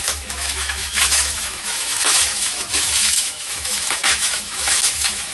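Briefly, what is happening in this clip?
Packaging rustling and crinkling as a small wrapped item is unwrapped by hand.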